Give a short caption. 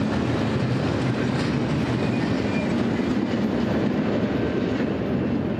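Double-stack intermodal container train's well cars rolling past on the rails, a steady rumble of wheels and cars.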